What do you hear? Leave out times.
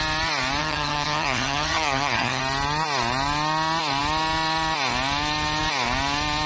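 Two-stroke chainsaw ripping lengthwise through a log under load.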